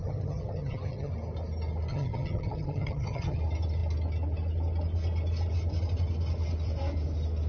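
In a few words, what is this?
bulldozer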